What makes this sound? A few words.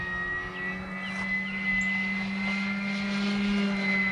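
RC airplane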